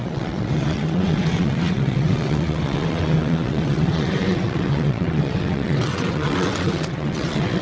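Several ATV (quad bike) engines racing around a dirt track, the engine note rising and falling as the riders rev through the course.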